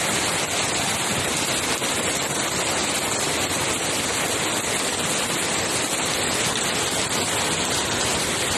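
Heavy rain pouring onto a flooded concrete lane: a steady, dense hiss of drops splashing into standing water.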